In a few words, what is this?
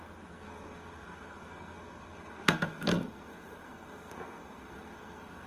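kettle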